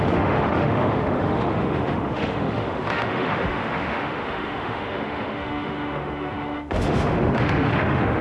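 Artillery shelling: two heavy shell blasts, one at the start and another about six and a half seconds in. Each rumbles on and fades over several seconds, with a few short sharp cracks in between.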